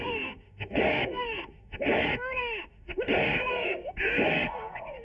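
Film fight-scene sound: a quick series of sudden bursts, roughly one a second, each sliding down in pitch, from hit and swish effects mixed with fighters' yells.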